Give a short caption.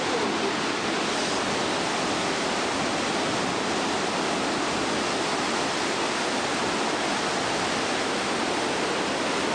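Yosemite Falls and Yosemite Creek in torrential late-spring flow: a steady rush of falling and churning water.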